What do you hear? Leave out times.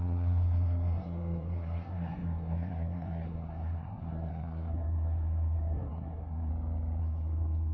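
Aircraft engine running.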